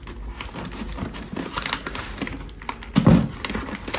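Paper and tissue wrapping rustling and crinkling as a paper-wrapped gift is handled and opened, in quick irregular crackles. About three seconds in comes one louder, deeper thump.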